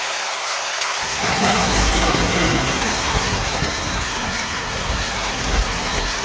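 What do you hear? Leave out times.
Heavy rain falling steadily.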